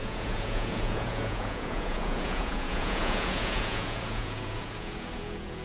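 Rushing, churning river water surging back from around a wader's feet as the river parts, swelling loudest about two and a half to three and a half seconds in and easing off near the end.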